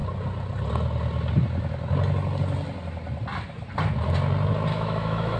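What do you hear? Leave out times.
JCB 3DX backhoe loader's diesel engine working under load, its pitch rising and falling again and again as the front bucket pushes and levels soil, with a few sharp knocks.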